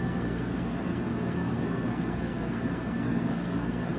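Steady room tone: an even hiss with a faint low hum and a thin, steady high whine, and no distinct sounds.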